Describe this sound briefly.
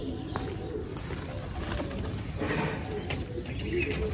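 Domestic pigeons cooing steadily, with bursts of wing-flapping and scattered bird chirps.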